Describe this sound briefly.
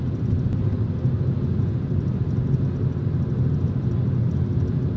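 Steady low drone of a car driving at highway speed, heard from inside the cabin.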